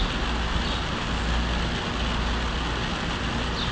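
Steady background hiss with a low hum underneath, the open microphone picking up room noise while nothing else happens.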